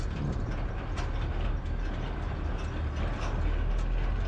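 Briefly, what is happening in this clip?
Nissan Patrol 4x4 driving slowly over rough ground, heard from inside the cab: a steady engine hum under constant rattling and knocking of the body and gear.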